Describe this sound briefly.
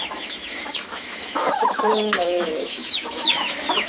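A flock of chickens clucking and chirping while pecking at feed, a dense chatter of many short calls that fall in pitch.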